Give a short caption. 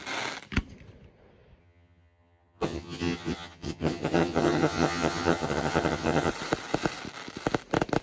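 Fireworks going off: a couple of single bangs.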